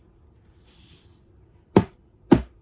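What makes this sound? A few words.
knock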